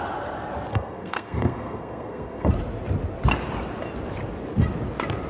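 Badminton doubles rally: sharp racket strikes on the shuttlecock roughly once a second, with low thuds of players' feet landing on the court.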